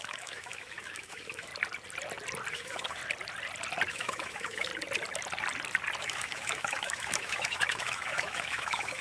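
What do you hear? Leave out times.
Water trickling and babbling.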